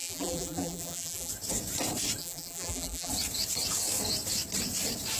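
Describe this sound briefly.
Footwork and movement of a man shadow boxing.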